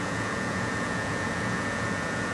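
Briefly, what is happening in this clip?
Submersible's electric thrusters and onboard machinery whirring steadily during the ascent.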